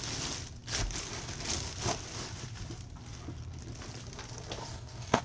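Clear plastic bag rustling and crinkling in uneven bursts as a bread maker wrapped in it is handled and turned over, with one sharp knock near the end.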